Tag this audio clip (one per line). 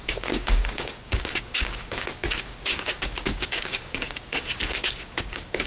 dancing
percussive
hard-surface
bare-feet
Feet